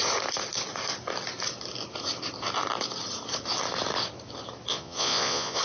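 Paper and sticky tape being handled, with irregular crinkling and crackling.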